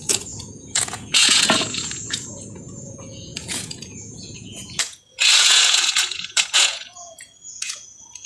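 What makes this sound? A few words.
snail shells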